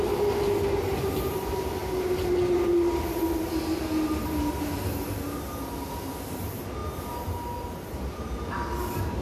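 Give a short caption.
Tobu Tojo Line electric commuter train pulling into the platform and slowing: a steady rumble of wheels on rail.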